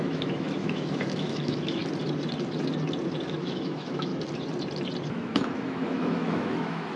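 Hot oil sizzling and crackling around dough deep-frying in a large wok, over a steady low hum. A single sharp click comes about five seconds in, after which the crackle thins to a smoother hiss.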